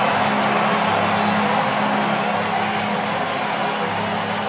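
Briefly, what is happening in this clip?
Ballpark crowd cheering a home run, a steady roar that slowly dies down.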